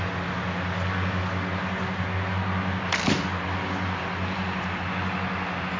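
A homemade PVC-pipe recurve bow shot once a little over three seconds in: a sharp double snap of the paracord string's release and the arrow's flight, over a steady low hum.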